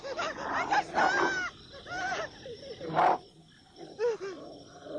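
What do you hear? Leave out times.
Wolves growling in a string of short calls that rise and fall in pitch.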